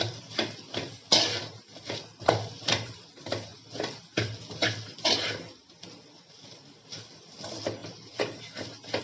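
Metal spatula scraping and knocking against an aluminium kadai as sliced okra is stirred in it, in quick strokes about three a second. The strokes ease off for a couple of seconds a little past the middle, then pick up again.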